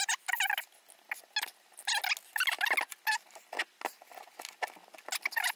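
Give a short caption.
Black electrical tape being pulled off and wrapped around a wire: a run of short, scratchy, crackling bursts, some with a thin squeak.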